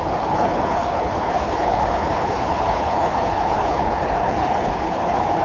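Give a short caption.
Interior of an SMRT C151B metro train car running at steady speed underground: continuous rumble and wheel-on-rail noise with a steady mid-pitched drone, heard from inside the cabin.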